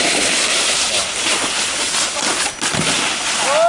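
Snowboard base scraping and sliding over slushy, patchy snow, a steady hiss, with a single knock about three seconds in. Near the end a person gives a short whoop that rises and then falls in pitch.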